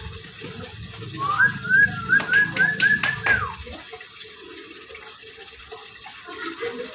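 White-rumped shama singing a quick phrase of about six repeated, upward-hooked whistled notes mixed with sharp clicks, about one and a half seconds in, then falling quiet.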